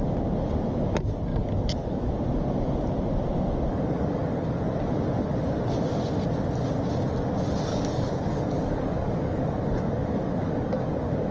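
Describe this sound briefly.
River water rushing over rocks, a steady low roar.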